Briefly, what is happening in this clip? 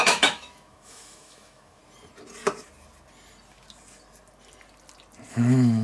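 Ceramic plates clinking and clattering as a deep plate is lifted from a stack.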